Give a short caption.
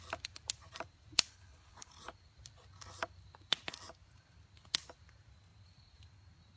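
Carbon-steel bushcraft knife (LT Wright Bushcrafter HC) carving a dry wooden bow drill spindle: irregular sharp snicks as the blade bites into and shaves the wood.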